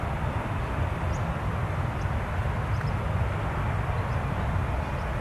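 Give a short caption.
Steady low rumble of distant vehicles outdoors.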